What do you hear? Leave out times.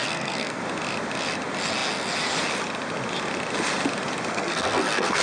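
Fly reel spinning against its drag as a big steelhead runs, pulling backing off the spool.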